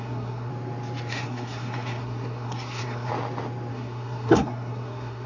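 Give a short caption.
Scattered knocks, clicks and rubbing of hand tools and a serpentine belt being levered off its tensioner and pulleys.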